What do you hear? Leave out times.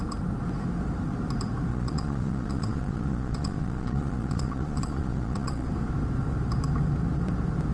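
Computer mouse clicking repeatedly and irregularly, often in quick pairs, over a steady low hum.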